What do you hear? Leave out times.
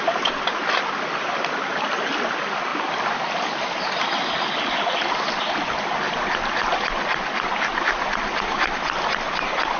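Shallow stream running steadily over stones.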